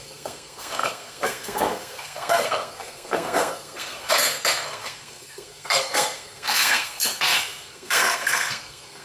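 Dishes and utensils clinking and clattering in a string of irregular knocks, starting about half a second in.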